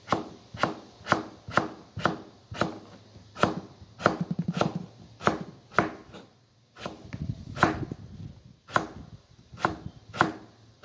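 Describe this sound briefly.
Kitchen knife slicing raw potato on a plastic cutting board.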